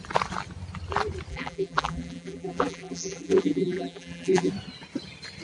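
Several people talking in a conversation, with scattered short clicks.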